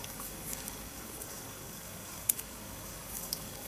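Small plastic clicks and handling noise from a replacement cartridge being pushed onto a Gillette Venus razor handle, with a sharp click about two and a half seconds in and another about a second later.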